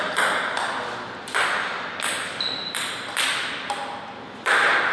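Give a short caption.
Table tennis ball clicking off the rubber bats and the table.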